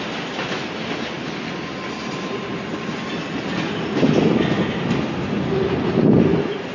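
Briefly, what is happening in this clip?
Freight cars of a mixed freight train rolling past with steady wheel clatter on the rails.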